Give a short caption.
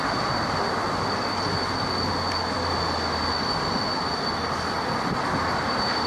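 Freightliner Class 66 diesel locomotive's two-stroke V12 engine running with a low, steady throb as it slowly hauls a container train. A thin, steady high-pitched whine runs underneath.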